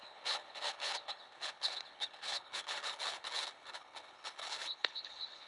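A beaver smacks the water with a sudden loud splash about five seconds in, followed by a few smaller splashes. Birds chirp faintly over a steady outdoor hiss. The filmer takes the beaver's splashing for a display meant to keep his attention away from its young.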